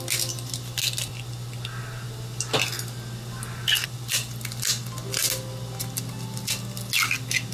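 Eggs being cracked and separated by hand over a glass bowl: an irregular scatter of sharp clicks and taps from eggshell knocking on the glass rim and shell halves touching, over a steady low hum.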